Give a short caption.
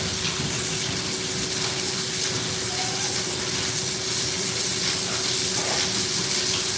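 Steak frying in butter in a pan on a gas stove: a steady sizzling hiss with scattered small pops and crackles. A faint steady hum runs underneath.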